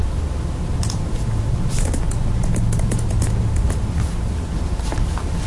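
Computer keyboard typing: scattered keystrokes, then a quick run of them in the middle and a few more near the end. A short low thump, the loudest sound, comes about a second in.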